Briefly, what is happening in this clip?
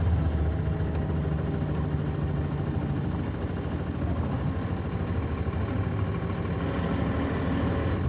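Cabin sound on board a 1999 NovaBus RTS transit bus under way: its Cummins ISC diesel engine drones steadily.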